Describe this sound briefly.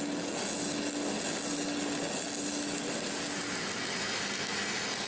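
Automatic gas-shielded wire welding arc (LoneStar bug-and-band orbital welder on an EWM Phoenix 522 RC coldArc power source) running on a thick-walled steel pipe joint, a steady crackling hiss.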